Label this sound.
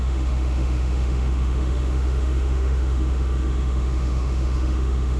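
car engine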